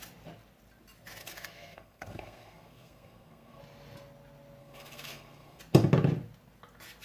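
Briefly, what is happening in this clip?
A kitchen knife cutting an apple by hand: soft slicing cuts and scattered small taps as the pieces drop into the blender jar.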